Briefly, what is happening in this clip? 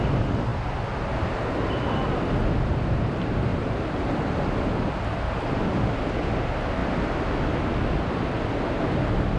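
Heavy rain falling as a steady, even rush of noise with a deep low rumble underneath.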